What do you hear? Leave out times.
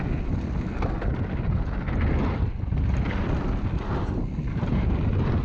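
Wind buffeting the microphone over the rumble of a Specialized Kenevo mountain bike's tyres rolling down a dirt and gravel trail, with frequent knocks and rattles as the bike goes over rocks and roots.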